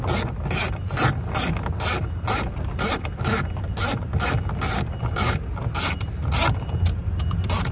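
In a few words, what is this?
ratchet wrench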